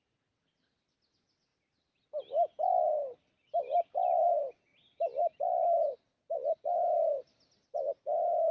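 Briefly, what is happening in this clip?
Spotted dove cooing.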